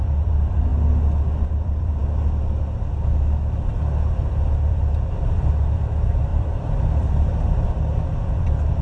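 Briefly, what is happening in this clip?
Steady low rumble of an idling truck engine.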